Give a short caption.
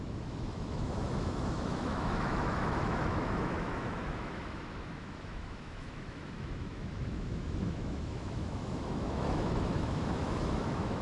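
Surf breaking on the beach.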